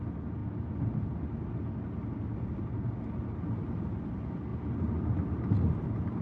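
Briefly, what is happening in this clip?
Steady road noise inside a moving car's cabin.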